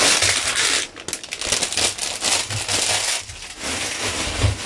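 Clear plastic film crinkling as a bundle of bagged diamond-painting drills is unwrapped and handled. It is loudest at the start, then goes on in shorter, irregular rustles that grow fainter.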